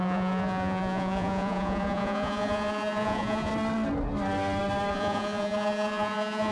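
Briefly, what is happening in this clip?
Formula Mazda race car's rotary engine at full throttle, loud, heard onboard.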